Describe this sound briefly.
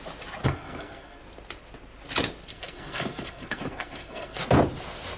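Handling of a boxed socket set on a wooden workbench: scattered knocks and clatter as the box is lifted, turned and set back down.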